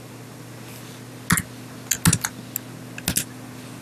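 Computer keyboard keys being pressed: a handful of sharp key clicks in three small clusters, starting about one and a half seconds in.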